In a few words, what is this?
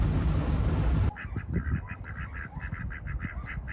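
duck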